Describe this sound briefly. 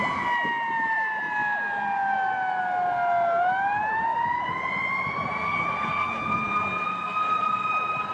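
Fire engine siren sounding.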